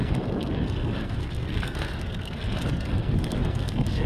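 Mountain bike riding fast down a dirt trail. Wind buffets the camera's microphone and the tyres rumble over the ground, mixed with many quick rattles and knocks from the bike over rough ground. The sound is loud and continuous.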